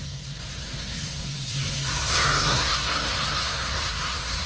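Chicken broth poured into a hot little cast iron dish on a gas griddle, hissing and sizzling as it hits the hot iron, starting about two seconds in.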